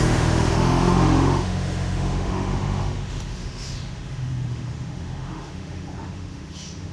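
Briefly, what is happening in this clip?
A steady low hum runs underneath.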